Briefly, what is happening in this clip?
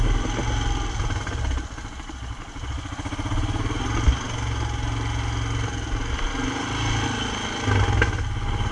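ATV engine running as the four-wheeler rides a rough dirt trail.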